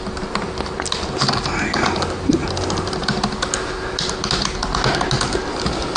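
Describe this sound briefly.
Laptop keyboard being typed on: faint, irregular key clicks.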